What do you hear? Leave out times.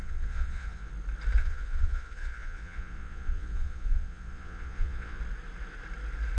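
Wind buffeting the microphone of a camera carried on a ski run.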